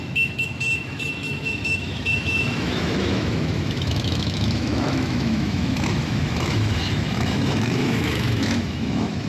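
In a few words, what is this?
motorcycle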